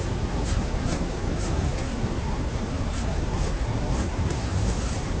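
Pen nib scratching on paper in short, irregular strokes as tree-canopy outlines are drawn, over a steady low hum.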